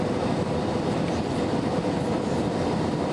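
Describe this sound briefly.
Steady cabin noise inside an Airbus A320-214 on approach, heard from a seat over the wing: the rush of airflow and the hum of its CFM56 engines, with one steady mid-pitched tone running through it.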